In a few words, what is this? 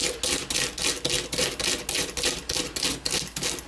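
die brush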